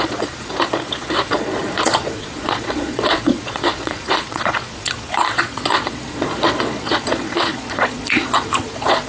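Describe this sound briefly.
Close-miked mouth sounds of a person chewing and biting into crunchy food, with frequent short crisp crunches.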